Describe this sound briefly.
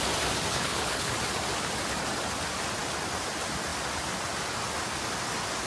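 Forest waterfall pouring steadily.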